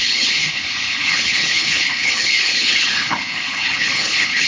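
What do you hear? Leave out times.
Vertical bandsaw ripping wooden planks: a steady high hiss of the blade in the wood that swells and eases as each board is fed through.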